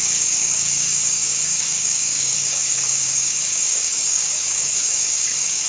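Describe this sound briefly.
Open wood fire burning.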